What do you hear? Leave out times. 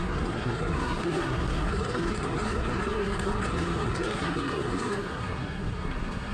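RK 37 compact tractor's diesel engine running steadily, driving its three-point post hole digger as the auger drills into the ground and is lifted out.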